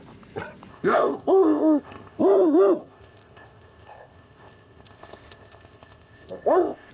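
A dog barking: a run of loud barks about half a second in, then a single bark near the end.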